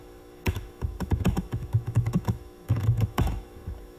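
Typing on a computer keyboard: an uneven run of keystroke clicks, with a denser flurry about three seconds in, over a faint steady low hum.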